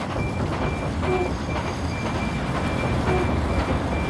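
Sound-design bed of a production-logo sting: a steady, loud, heavy rumble with a short high ping repeating roughly every half-second.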